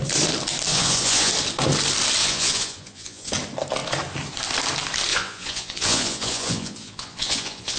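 Plastic shrink-wrap being peeled and crinkled off a trading-card box, an irregular rustling and crackling. Near the end, the box's paper pack sleeve is pulled open.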